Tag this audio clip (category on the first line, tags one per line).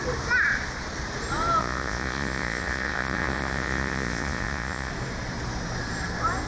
Soundscapes > Nature
alice-holt-forest
natural-soundscape
sound-installation